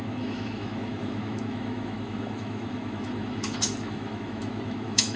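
A steady low mechanical hum, with a couple of faint clicks about three and a half seconds in.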